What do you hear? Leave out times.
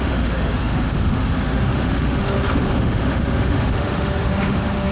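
Caterpillar 312B excavator's diesel engine running steadily under load as it digs and curls a bucketful of earth out of a pit, with a faint whining tone.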